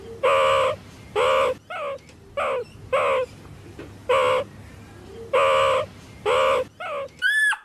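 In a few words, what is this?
animal calls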